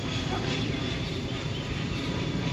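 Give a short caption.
A flock of flamingos calling together in a dense, steady low chatter.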